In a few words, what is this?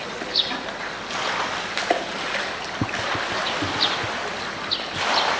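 water splashing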